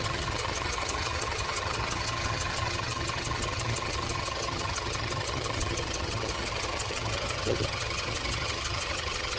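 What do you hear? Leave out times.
2013 Audi Q5's 2.0-litre turbocharged four-cylinder idling steadily, running rough with the misfire logged on cylinders 1 and 3.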